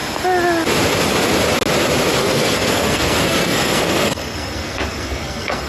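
Shallow stream rushing over rocks, starting abruptly about half a second in and cutting off suddenly about three and a half seconds later. A softer background follows, with two sharp clicks.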